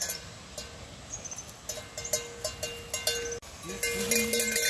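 Livestock bell clanking, a steady ringing tone renewed by irregular knocks, with a brief break a little past halfway.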